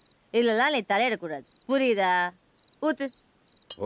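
Crickets chirping in a steady high trill that runs under the dialogue, part of the film's night ambience.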